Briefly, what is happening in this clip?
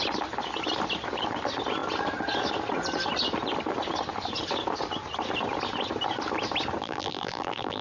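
Ducklings feeding from a plastic tub, their bills pecking and clicking rapidly and without let-up against the plastic bottom, with a few soft peeps.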